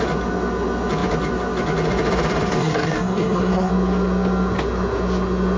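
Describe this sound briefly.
Sewing machine running steadily, stitching the side seam of a zip pouch, with a few light clicks.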